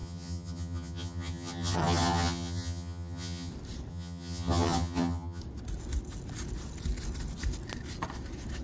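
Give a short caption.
Silicon carbide grit being sprinkled from a plastic bag and pressed by hand into wet epoxy on a pistol grip: quiet gritty rustling and scraping.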